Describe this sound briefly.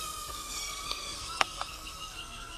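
Proto X nano quadcopter's tiny motors and propellers whining in flight, a steady high-pitched hum that wavers slightly in pitch as the throttle changes.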